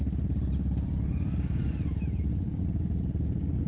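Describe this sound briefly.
Several off-road motorcycle and ATV engines running steadily at close range, mostly at idle, as a rapid low engine pulse.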